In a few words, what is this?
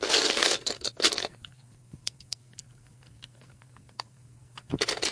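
Lego bricks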